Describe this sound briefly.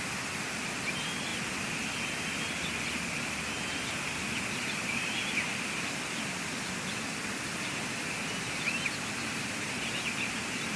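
Steady hiss of rain and wind on an outdoor nest-camera microphone, with a few faint high chirps and a couple of short sharp clicks.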